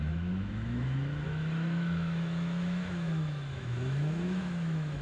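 Land Rover Defender engine revving as it pulls through deep mud ruts: the pitch climbs, holds for about a second and a half, drops, then climbs and falls again near the end.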